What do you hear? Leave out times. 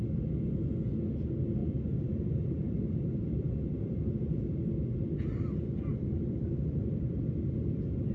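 Steady low drone of a jet airliner's cabin in flight: engine and airflow noise heard from a window seat beside the engine.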